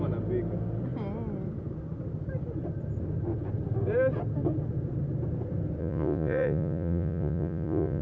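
Steady engine and road noise of a moving Nissan, heard from inside the cab. Two short loud voice calls cut through it in the second half, the last a shouted "Hey!".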